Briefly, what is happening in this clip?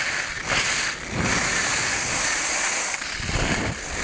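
Wind rushing over the microphone and skis scraping over groomed snow during a downhill run, a steady loud rush with a few brief lulls.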